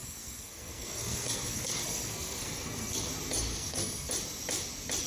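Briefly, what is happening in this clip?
A ballast regulator's engine running as it moves along the track and draws near.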